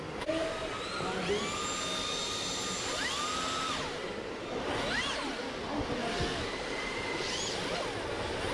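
Electric RC drift cars' motors whining, the pitch held for a couple of seconds and then rising and falling quickly again and again with the throttle, over a steady hiss.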